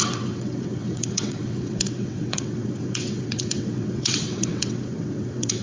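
Wack-a-Pack self-inflating foil balloon packets crinkling as they swell: faint, irregular sharp clicks and crackles a few times a second, with one louder click a little before four seconds in.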